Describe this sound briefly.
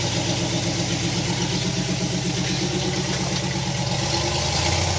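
1977 Chevy Suburban's built 400 cubic-inch small-block V8 running at low revs as the truck crawls over rough ground.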